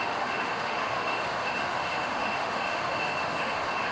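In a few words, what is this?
light rail train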